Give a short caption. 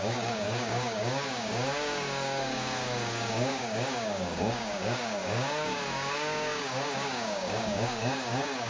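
Ryobi RCS3535A two-stroke chainsaw running, its throttle blipped over and over so the revs rise and fall.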